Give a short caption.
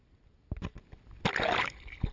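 Lake water splashing and sloshing against a handheld action camera as it is moved at the waterline beside a kayak.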